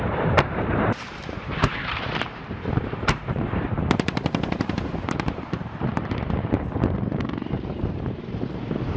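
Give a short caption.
Bursts of rapid automatic gunfire.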